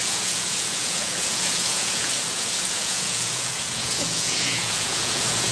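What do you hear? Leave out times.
Heavy rain falling steadily on a wet concrete courtyard with standing water, a dense even hiss of drops on the surface.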